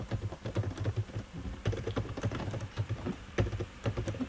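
Typing on a computer keyboard: a quick, uneven run of key clicks, with one louder key strike about three and a half seconds in.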